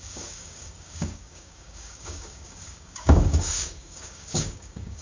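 A toddler's hand slapping and tapping a picture wall chart: a few scattered knocks, the loudest a little over three seconds in.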